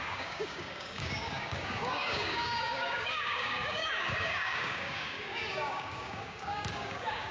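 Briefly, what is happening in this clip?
Voices shouting and calling across a large echoing gym during a basketball game, with a basketball bouncing on a hardwood court and sneaker-floor knocks.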